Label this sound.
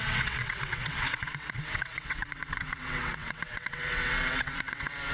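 kart engine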